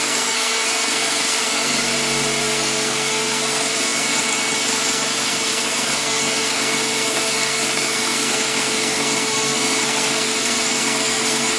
Sound effects > Objects / House appliances
TOOLPowr-Samsung Galaxy Smartphone, CU Skill Saw, Start, Run, Stop Nicholas Judy TDC
A skill saw starting, running and stopping.
Phone-recording, run, skill-saw, start, stop